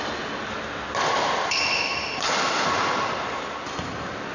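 Badminton rackets striking a shuttlecock in a rally: four or five sharp hits with a light ringing ping from the strings, each echoing in a large hall.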